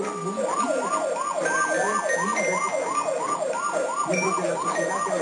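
A siren in a fast up-and-down yelp, sweeping about three to four times a second from about half a second in, layered with steady tones. It follows a slow falling wail that fades out in the first half-second.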